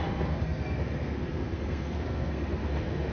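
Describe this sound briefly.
Freight train's coal hopper wagons rolling past.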